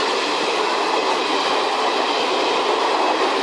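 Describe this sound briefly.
Garib Rath express coaches passing at speed on the adjacent track at close range: a loud, steady noise of wheels on rail with faint clickety-clack.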